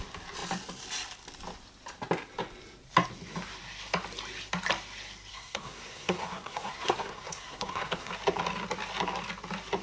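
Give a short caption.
A metal spoon stirs water in a plastic bowl, with many light clicks against the sides, as salt is dissolved to make a brine.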